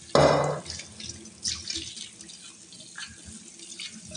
Sound effects > Objects / House appliances
Dishes washing sound
A dishwash operacional sound.